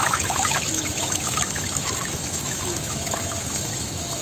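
Water trickling and dripping out of a woven bamboo fish trap just lifted from shallow water, with scattered small drips and splashes, slowly fading.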